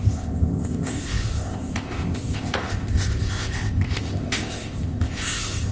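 Sheet of construction paper being folded and creased flat by hand on a table: soft, faint rustling and rubbing, with a light tap now and then.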